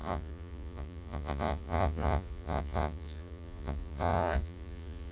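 Close-miked hand sounds: fingertips rubbing and pinching together in a string of short, scratchy rustles, with a longer, louder rub about four seconds in.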